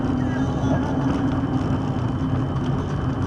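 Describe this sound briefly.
Engine and road noise of a moving vehicle, heard from inside it: a steady low drone over an even rush of tyre and wind noise, its pitch holding level at a constant cruising speed.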